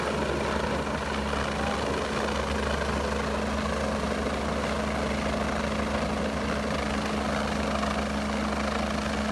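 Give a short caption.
Police rescue helicopter flying low and slow overhead with people slung on a long line beneath it: steady rotor and turbine noise.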